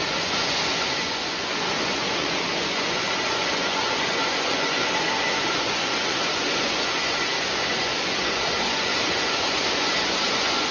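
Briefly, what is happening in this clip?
Lionel O-gauge model trains running on three-rail track: a steady rolling rumble of wheels on the rails with a faint steady whine.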